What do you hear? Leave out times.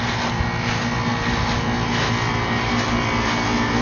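A steady low mechanical hum holding a few fixed pitches.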